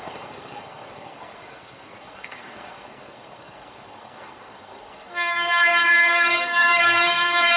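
Horn of an approaching Alstom electric multiple unit train, sounding about five seconds in as one steady, single-pitched blast of about three seconds, broken twice by brief dips. Before it, only faint background with a soft short chirp repeating about every second and a half.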